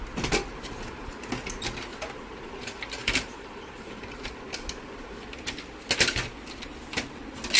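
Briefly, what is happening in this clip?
Irregular clicks and knocks of the plastic and metal parts of an HP LaserJet MFP M1136 printer as they are handled and pried apart to free an internal unit, with a few louder knocks among the light clatter.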